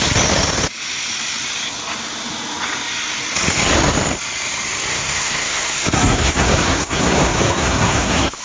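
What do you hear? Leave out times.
CNC plasma cutter cutting mild steel sheet: a loud, steady hiss of the plasma arc and its air blast that swells and eases several times as the torch works.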